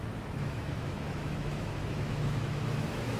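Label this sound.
vehicle engine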